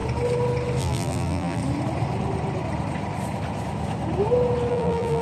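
An abra water taxi's inboard diesel engine running steadily as the boat comes alongside the pontoon, its pitch dipping briefly and then rising and holding about four seconds in.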